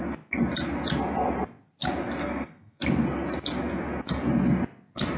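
A few scattered computer mouse clicks over faint microphone background noise that drops out completely several times.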